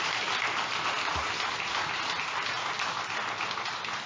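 Audience applauding, a dense steady patter of many hands clapping that eases slightly near the end.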